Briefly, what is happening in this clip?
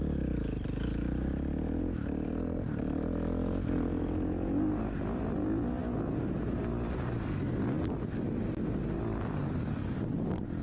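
A vehicle engine running continuously, its pitch rising and falling over and over.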